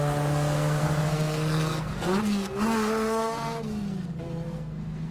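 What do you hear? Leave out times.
Honda S2000 four-cylinder engine in a Ford Model A rat rod revving hard.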